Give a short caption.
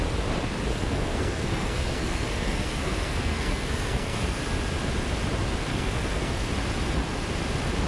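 RC model jet in flight heard from onboard: a steady rush of wind over the microphone with a high engine whine.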